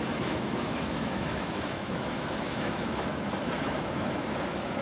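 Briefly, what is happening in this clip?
Freight train of railway tank cars rolling past: a steady rumble of steel wheels on rail, with repeated clicks as the wheelsets cross rail joints.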